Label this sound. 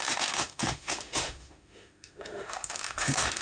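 plastic packaging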